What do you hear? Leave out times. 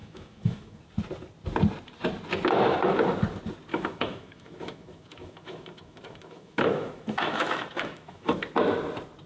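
Hands fitting and fastening parts in a car's engine bay: scattered clicks, taps and light rattles of plastic and metal parts and hoses being handled.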